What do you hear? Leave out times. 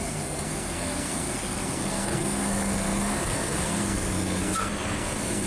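Loaded Hino dump truck's diesel engine running at low speed as the truck crawls through a narrow cutting.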